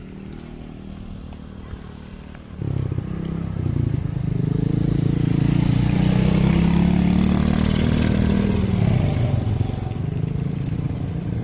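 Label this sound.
vehicle engine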